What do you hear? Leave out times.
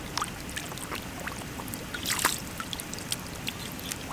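Fish flapping and splashing in a shallow muddy puddle, with scattered small splashes and wet slaps.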